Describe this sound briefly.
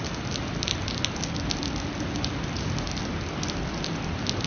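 Heavy rain pouring onto wet, puddled pavement: a steady hiss dotted with many sharp ticks of individual drops.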